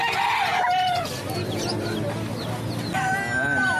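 A rooster crowing, a first crow ending about a second in and a second crow starting about three seconds in, rising into a long held note that drops away at its end.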